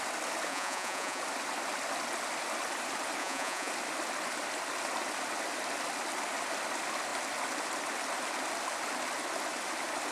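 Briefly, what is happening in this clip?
Small rocky stream rushing and splashing over rocks in a steady, unbroken wash of water noise.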